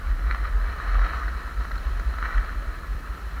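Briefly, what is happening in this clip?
Skis hissing and scraping over snow during a downhill run, in uneven swells with a few sharper scrapes. Wind rumbles low on the microphone throughout.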